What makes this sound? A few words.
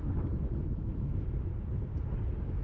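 bird, wind noise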